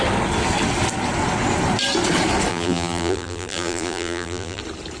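Hot water poured from a measuring jug into a large aluminium pot of masala, a steady rush with a few clinks. It cuts off sharply a little over three seconds in, leaving a quieter sound of a ladle stirring in the pot.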